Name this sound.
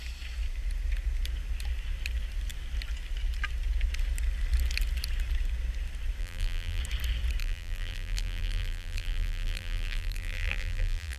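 skis on snow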